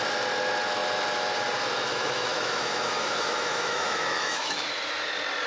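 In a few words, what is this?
chop saw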